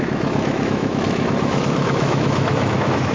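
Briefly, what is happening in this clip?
A long coal train of open wagons rolls past with a steady clickety-clack of wheels over rail joints. After a sudden cut, a diesel locomotive approaches and runs past close by.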